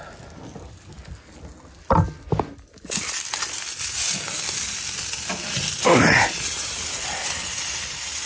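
Meat sizzling in a wire grill basket on top of a wood-burning tent stove: a steady hiss that starts suddenly about a third of the way in, with one louder burst about two-thirds through. Before it, a quieter stretch with two sharp knocks.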